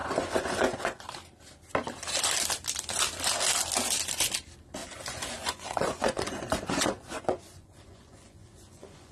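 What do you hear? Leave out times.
A cardboard trading-card booster box being opened by hand and its foil packs taken out.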